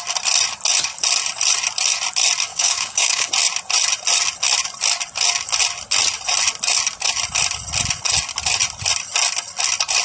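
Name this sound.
cable pulley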